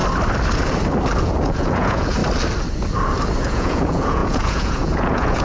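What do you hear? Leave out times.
Wind buffeting a helmet- or body-mounted camera microphone as a mountain bike descends a dirt trail at speed, over a constant rumble of tyres on dirt and the bike rattling over the rough ground.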